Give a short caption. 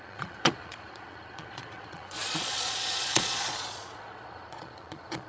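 Sharp clicks and knocks as a solar motion-sensor light is handled and fixed to a wall.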